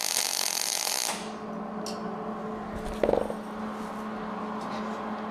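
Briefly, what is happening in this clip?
Arc welding on steel conduit and angle iron.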